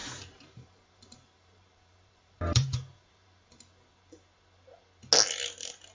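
A few faint computer mouse clicks between three short, loud noisy bursts: one at the start, one near the middle and the loudest near the end.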